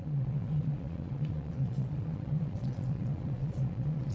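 Steady low hum, with a few faint, short wet squishes as lemon halves are squeezed by hand over raw chicken pieces in a steel bowl.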